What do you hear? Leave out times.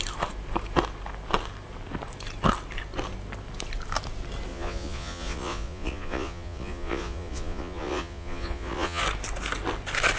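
Chunks of matcha-coated ice being bitten and chewed close to a clip-on microphone.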